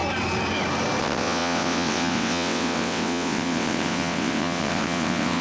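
Several dirt-track stock cars racing together, their engines running loud and steady.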